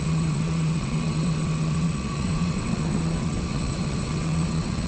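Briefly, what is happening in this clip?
Onboard sound of an electric RC plane in flight: the motor and propeller give a steady hum with a thin high whine over wind rush.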